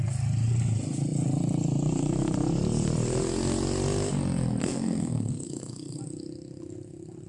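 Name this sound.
motorcycle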